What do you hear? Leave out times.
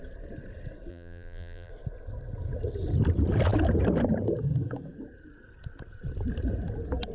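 Scuba regulator underwater: four bursts of exhaled bubbles, rumbling and gurgling, with quieter breathing noise between them.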